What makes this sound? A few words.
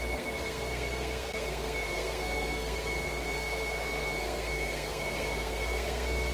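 crane engine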